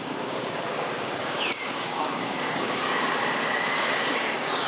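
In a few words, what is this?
outdoor ambience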